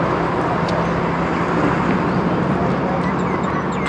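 Outdoor street ambience: a steady wash of traffic noise with a low steady hum and a few faint bird chirps.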